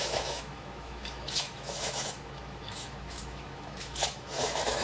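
A person slurping ramyun noodles in a series of short, noisy slurps, the longest near the end.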